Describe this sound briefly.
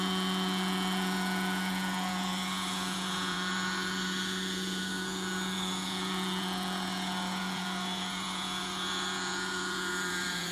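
Radio-controlled scale Bell 212 (Huey) helicopter model running, its engine and rotor giving a steady drone with a higher whine above it. It grows fainter as it flies away.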